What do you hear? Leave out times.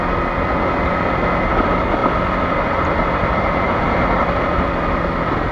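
Kawasaki Versys-X 300's parallel-twin engine pulling steadily in third gear up a dirt climb, with tyre and wind noise.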